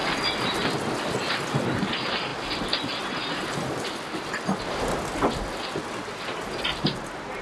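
Shop shelving and stock rattling under earthquake shaking, a continuous noisy clatter with sharper knocks of goods falling to the floor, several of them in the second half.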